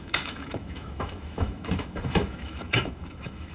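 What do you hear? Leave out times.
Hands working on a bare aluminium motorcycle engine crankcase: irregular light clicks and taps of metal parts.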